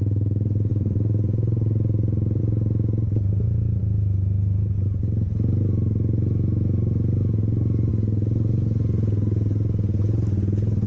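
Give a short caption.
Yamaha MT-15's 155 cc single-cylinder engine, fitted with an aftermarket Akrapovic exhaust, running at low, steady revs while the bike is ridden.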